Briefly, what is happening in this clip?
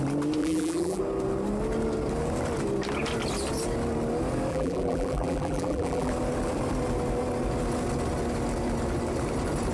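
A vehicle engine running hard and continuously. Its pitch climbs, holds and repeatedly dips and rises again as the throttle is worked.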